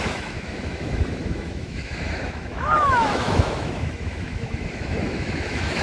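Small sea waves breaking and washing up the shore, with wind rushing on the microphone. About two and a half seconds in, a short call with falling pitch.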